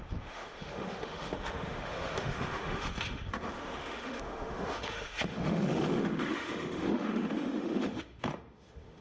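Skateboard wheels rolling over pavement, a continuous rumble that is loudest as the board passes close by about five and a half to seven and a half seconds in. A few sharp clacks sound along the way, the last near the end, after which the rolling is quieter.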